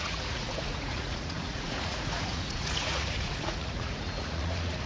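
Steady ambience of calm sea water lapping against shoreline rocks, a soft continuous wash with a slightly louder swell about three seconds in.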